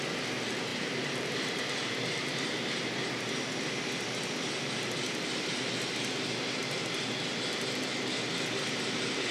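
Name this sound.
model train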